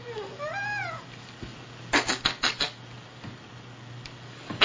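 A young baby's coo, one short call that rises and falls in pitch, early on. Then two quick runs of five or six short breathy puffs, one in the middle and one near the end.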